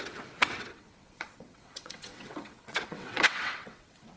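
Wooden hand loom being worked: about six sharp wooden knocks and clacks at uneven intervals, from the beater and shuttle, with brief swishing sounds between them.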